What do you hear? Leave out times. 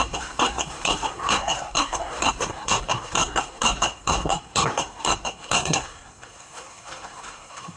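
Hermetic refrigerator compressor shaken hard by hand with petrol inside: rapid metallic rattling and clinking as the compressor is rocked back and forth, flushing out its dirty, blackened oil.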